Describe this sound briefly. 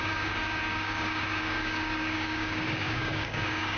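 Garbage lorry's engine running steadily: a constant low hum with a steady higher whine over it, and a few sharp knocks or rattles along the way.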